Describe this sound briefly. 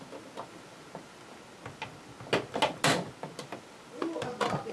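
Scattered sharp clicks and scrapes of metal tweezers prying at a plastic laptop screen bezel.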